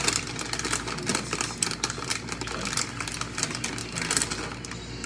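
Thin plastic packaging bag crinkling and rustling in the hands as it is squeezed and shaken, a fast, irregular run of crackles that stops shortly before the end.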